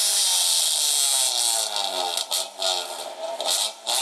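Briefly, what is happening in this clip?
2000 Honda Civic's four-cylinder engine revved repeatedly through an aftermarket 4-inch rolled-tip exhaust, very loud. It starts with a few short blips.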